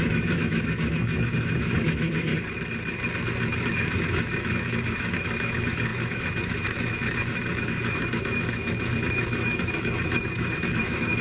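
A.D. Vance No. 12 blacksmith drill press, plugged in and running, with a steady mechanical whine while its bit works in a metal plate. A lower hum drops out about two and a half seconds in.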